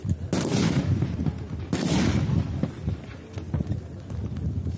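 Three big-bore rifle shots, each a sharp crack followed by a rolling echo that dies away over about a second. The second comes about a second and a half after the first, the third some three and a half seconds later, near the end.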